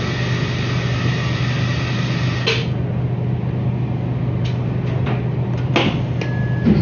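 Inside a Cercanías commuter train as it comes into a station and stops: a steady low hum from the train, with a high hiss that cuts off about two and a half seconds in. A few sharp clicks and knocks follow, and a short two-note falling beep sounds near the end.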